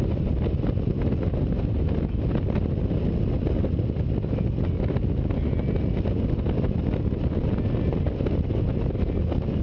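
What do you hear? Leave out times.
Steady wind rush on the microphone and road noise from a touring motorcycle cruising at highway speed, an even low roar with no changes in pace.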